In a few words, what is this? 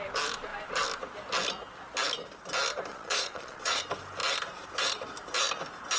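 ratchet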